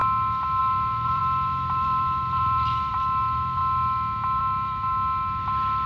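Level-crossing warning bell ringing a steady two-tone ding, about one and a half strikes a second, over a low rumble.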